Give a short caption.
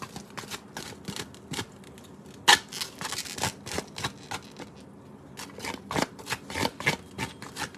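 Kitchen work sounds.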